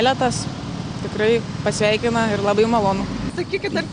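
A woman talking, with a steady low hum of road traffic behind her voice.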